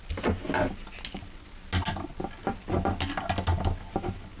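Pliers gripping and turning a nut on a bolt to snug it up against a metal bracket: a run of irregular metallic clicks and scrapes.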